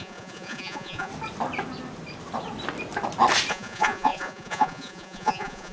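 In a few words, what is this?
rooster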